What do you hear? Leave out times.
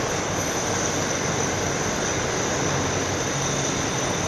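Electric slewing and hoist drive of a pillar-mounted slewing jib crane running. A steady high-pitched whine sits over a broad hiss, and higher tones drop out and come back several times as it runs.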